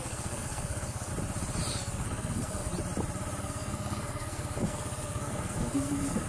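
Small motorcycle engine running steadily at low speed while being ridden, with a couple of short knocks along the way.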